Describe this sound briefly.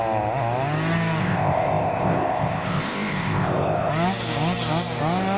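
A chainsaw used for cutting the ice runs continuously.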